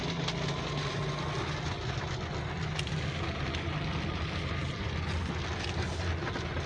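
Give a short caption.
Car engine running at low speed, heard from inside the cabin, with a steady hiss over it as the car drives through the rain.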